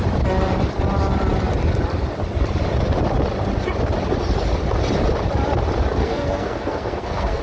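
Wind buffeting the microphone over the steady low rumble of a moving car's road noise.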